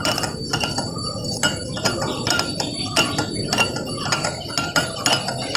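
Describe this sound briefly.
Metal teaspoon stirring a milky lye and coconut-oil soap mixture in a small glass bowl, clinking and scraping against the glass in quick, irregular taps.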